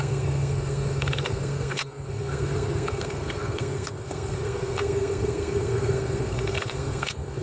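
A steady low hum with a thin high whine, broken by two sharp clicks about five seconds apart and a few fainter ticks: camera handling and recording noise.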